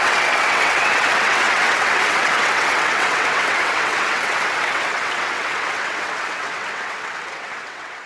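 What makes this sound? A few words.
audience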